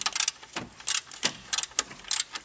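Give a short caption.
Irregular metallic clicks and knocks of a tool being fitted to an alternator mounting bolt.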